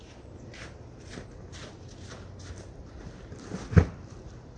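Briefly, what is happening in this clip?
Two arrow shots from a traditional rawhide-backed bow.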